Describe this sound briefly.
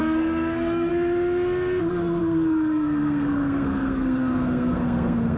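A stock car's V8 engine running hard, heard from inside the cockpit.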